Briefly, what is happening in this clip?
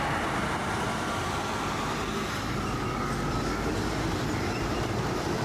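A column of heavy military vehicles, tracked tanks and wheeled armoured carriers and missile launchers, driving past with their big engines running. The sound is a loud, steady drone.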